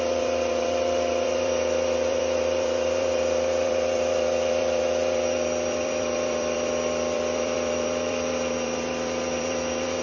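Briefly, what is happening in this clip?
Pump running steadily to pressurise a handpan hydroforming rig, a constant machine hum with several steady tones while the water pressure domes the steel sheet of the handpan shell.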